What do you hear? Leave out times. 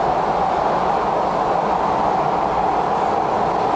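SEPTA Market–Frankford Line subway train running past an underground platform: the rumble of wheels and cars.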